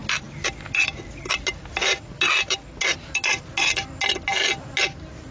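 Scraping inside a clay mortar as ground powder is cleared out of it onto a tray: a run of about fifteen short, irregular rasping strokes, roughly three a second, starting about half a second in and stopping near the end.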